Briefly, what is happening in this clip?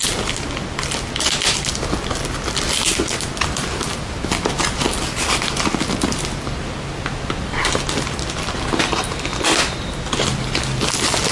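Yellow plastic mailer envelope being worked open by hand: the packaging crinkles and tears in irregular rustles and crackles.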